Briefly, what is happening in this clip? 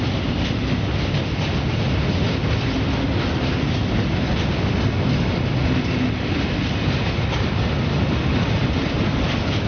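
BR232 'Ludmilla' diesel locomotive approaching, its engine drone growing louder.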